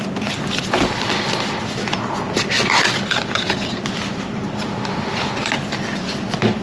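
A DJI Mic's paperboard retail box being handled and opened by hand: scattered taps, clicks and paper rustles, with a steady low hum underneath.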